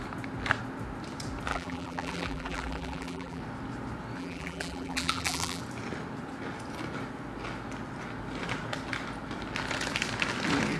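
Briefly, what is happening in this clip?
Close crunching of rainbow Doritos tortilla chips being chewed, a run of irregular crisp crackles.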